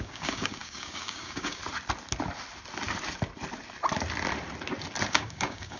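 Corrugated cardboard shipping box being handled and pulled apart by hand: irregular knocks, scrapes and rustles of cardboard.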